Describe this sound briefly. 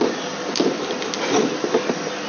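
Handling noise from a CRT television's focus potentiometer block, with its metal bracket and high-voltage wires, being picked up and turned over by hand: scattered clicks, knocks and rustles.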